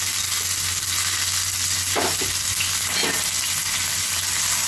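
Chopped onion, tomato and curry leaves sizzling steadily in hot oil in a frying pan, a tadka on a high gas flame. Two brief louder sounds come about two and three seconds in.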